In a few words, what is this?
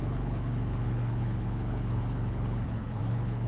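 riding mower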